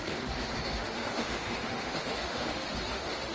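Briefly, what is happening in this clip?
G-scale model freight train hauled by a live steam 0-4-0 running along the track: a steady rush of rolling wheels with a low rumble and occasional clicks.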